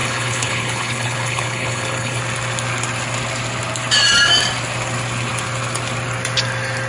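Beaten eggs and back bacon frying in oil in a hot nonstick pan, with a steady sizzle over the even hum of a kitchen range-hood fan. A brief high squeak about halfway through, and a few faint clicks.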